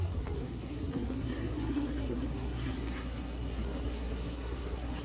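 Suzuki Carry 1000's four-cylinder engine idling steadily with a low, even hum, left running to warm up and dry off water in the engine bay after washing.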